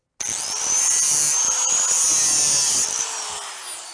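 Handheld electric angle grinder with a red disc switched on, its high whine rising fast as the motor spins up, running steadily for a couple of seconds, then switched off and winding down with a slowly falling whine.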